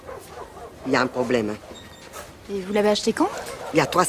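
A puppy whimpering and yipping, mixed with brief voice sounds, in two short spells about a second in and around three seconds in.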